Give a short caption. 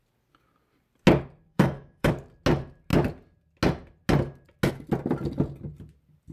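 Wooden baton striking the spine of a Condor Final Frontier knife, driving its Scandi-ground blade down through a piece of very dry hardwood.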